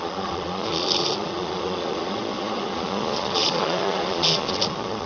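BMW E30's M50B25 straight-six heard from inside the cabin, running at steady revs with the car stationary. A few short hissing bursts come through about a second in and twice more past the middle.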